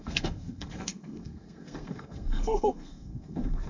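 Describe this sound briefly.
Wind buffeting the microphone on a small fishing boat, with irregular knocks and clatter of gear on deck as a dhufish is landed.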